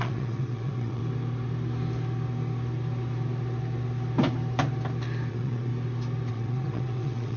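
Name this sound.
faucet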